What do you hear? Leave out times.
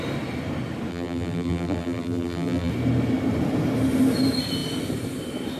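Snälltåget locomotive-hauled passenger train pulling in along the platform and slowing down.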